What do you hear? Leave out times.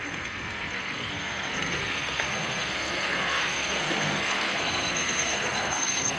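Bachmann OO gauge Blue Pullman model train running on the layout's track: a steady rushing of wheels on the rails with motor hum. It swells and eases several times as the train nears and passes.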